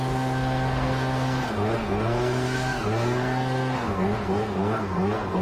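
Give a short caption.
ECHO PB-8010 backpack leaf blower's two-stroke engine running at full throttle, dropping and rising in pitch several times as the throttle is eased off and squeezed again.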